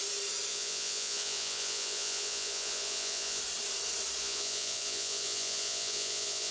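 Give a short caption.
Corded handheld electric cold fogger spraying disinfectant mist: a steady motor whine under an even, continuous hiss.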